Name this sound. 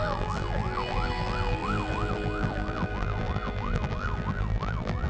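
siren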